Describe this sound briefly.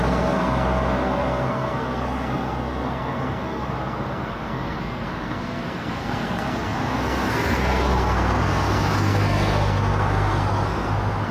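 Road traffic passing close by: several vehicles go past one after another.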